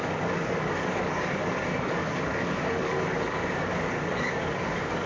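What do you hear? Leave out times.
A column of Trabant cars with two-stroke twin-cylinder engines running at low speed, a steady mixed engine noise as they file past.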